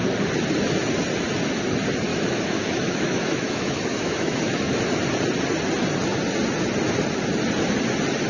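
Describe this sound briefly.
Steady, even rushing noise with no separate sounds in it, unchanging throughout.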